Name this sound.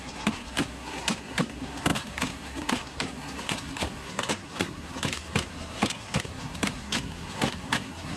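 sticks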